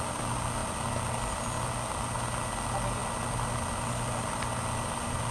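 A steady, low engine hum with a slow, even throb, like an idling engine.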